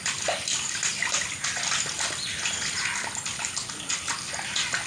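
Bare feet splashing and sloshing through a shallow muddy puddle: a quick, irregular string of small splashes.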